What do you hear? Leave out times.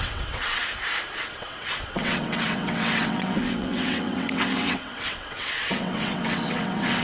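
Bristles of a paintbrush swept back and forth in repeated short strokes over a painted wooden cabinet door, brushing on a watered-down paint patina and working it into the carvings and mouldings.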